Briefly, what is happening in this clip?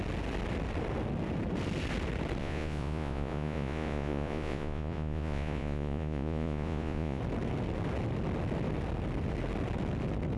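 Steady, loud rush of freefall wind buffeting a body-mounted camera's microphone, from falling through the air at high speed.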